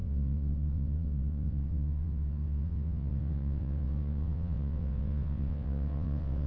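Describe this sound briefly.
Ford SVT Lightning's supercharged V8 idling steadily with a low, even exhaust note, heard first at the dual exhaust tips.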